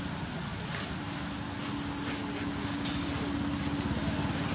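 A steady low motor hum, like a vehicle engine running nearby, growing gradually louder toward the end.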